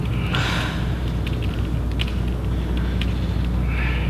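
A steady low rumble of room noise, with a couple of short breathy hisses from hard breathing, about half a second in and again about two seconds in.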